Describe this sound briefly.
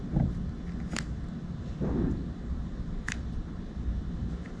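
Small sharp clicks and taps as multimeter probe tips touch and slide on the metal spade terminals of an old motorcycle ignition switch handled in the fingers, about a dozen scattered irregularly.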